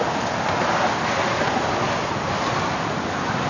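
Steady road traffic noise from cars crossing the bridge: an even wash of noise with no distinct engine, horn or other single event standing out.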